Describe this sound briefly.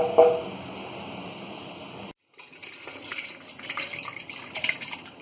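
Cooked jackfruit pieces and their cooking water poured from a steel bowl into a plastic mixer-grinder jar, with irregular splashing and dripping.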